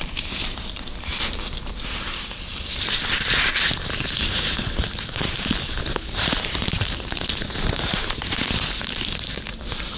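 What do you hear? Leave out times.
Rubber gloves rubbed together and flexed close to the microphone: a faint, continuous crinkly rustling and squeaking with many small snaps.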